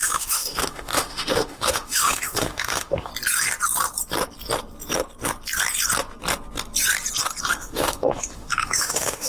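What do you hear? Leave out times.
Ice being bitten and chewed: clear moulded ice discs crunched into many crisp, irregular cracks and crackles.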